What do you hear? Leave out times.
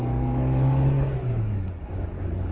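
Fiat 1500 convertible's 1.5-litre four-cylinder engine pulling through a gear.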